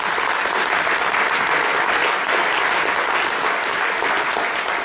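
Audience applauding: many hands clapping together, starting all at once and thinning out near the end.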